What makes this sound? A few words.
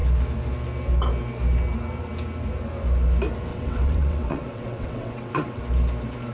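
stirring utensil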